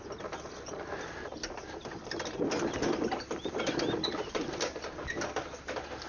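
Bicycle freewheel ratchet ticking as it coasts, with a towed wooden cargo trailer and its plastic crates rattling along behind; a louder clatter about two and a half seconds in.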